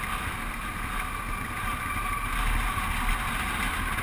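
Honda Africa Twin's parallel-twin engine running steadily at trail speed, with wind rushing over the microphone.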